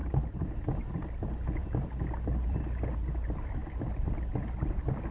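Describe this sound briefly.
Water lapping and trickling against the hull of a moving kayak, a dense patter of small splashes over a steady low rumble.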